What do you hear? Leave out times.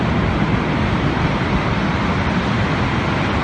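Ocean surf washing onto a sandy beach.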